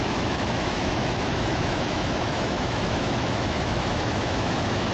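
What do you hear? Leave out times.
Spokane River whitewater rapids running near flood stage, a loud, steady rush of high water that does not let up.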